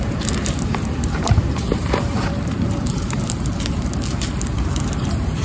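Grilled shrimp being peeled by hand: small, irregular crackles and clicks of the shell breaking away, with one sharper crack a little under one and a half seconds in, over a low steady rumble.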